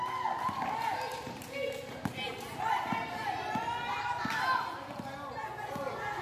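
A basketball being dribbled on a concrete court, a run of sharp bounces around the middle, under continual high-pitched children's shouts and calls.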